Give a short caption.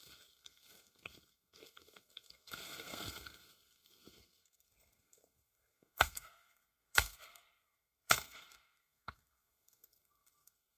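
Hatchet chopping dry shrub wood.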